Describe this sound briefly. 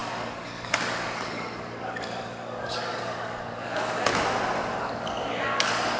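Badminton rackets striking a shuttlecock during a rally.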